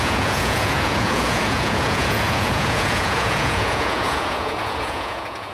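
Empty tank cars of a freight train rolling past on steel rails, a steady rumble and clatter of wheels on track. It fades away over the last couple of seconds as the end of the train moves off, then cuts off.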